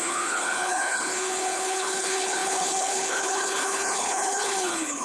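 Electric hand mixer running, its motor giving a steady whine as the beaters whisk eggs in a steel bowl. About five seconds in, the whine drops in pitch as the mixer slows down.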